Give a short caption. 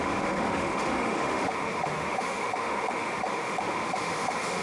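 Steady car-cabin noise from the engine and tyres on the road.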